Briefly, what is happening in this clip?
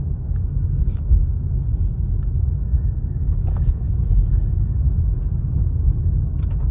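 Steady low rumble of a car driving at low speed, heard from inside the cabin, with a few faint ticks.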